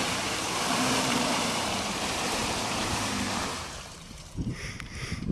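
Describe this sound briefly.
Jeep Grand Cherokee WK2's diesel engine pulling hard through deep mud.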